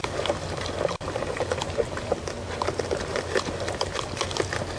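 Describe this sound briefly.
White-tailed deer feeding at a seed and corn pile: irregular crunching and crackling clicks from chewing and from stepping in dry leaves, over a low steady hum.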